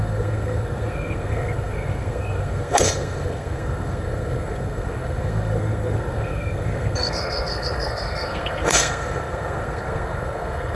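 Two golf drives: the sharp crack of a driver head striking a teed golf ball, once about two and a half seconds in and again about eight and a half seconds in. Birds chirp faintly throughout, with a quick run of high chirps just before the second strike.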